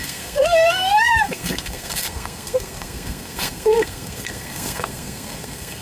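German Shepherd puppy whining: one long, wavering whine that rises in pitch about half a second in, then a short whimper about four seconds in, with faint clicks of paws and teeth on concrete.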